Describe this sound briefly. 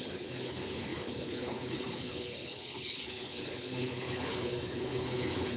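Loaded coal cars of a freight train rolling past at close range: a steady heavy rumble and clatter of steel wheels on the rails, with high-pitched wheel squeal swelling up a few times.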